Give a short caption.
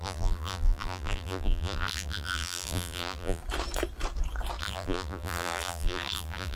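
Close-miked crunching and chewing of deep-fried, breadcrumb-coated glutinous rice cakes (baojiang ciba), with many sharp, irregular crunches of the crisp crust as they are bitten and chewed.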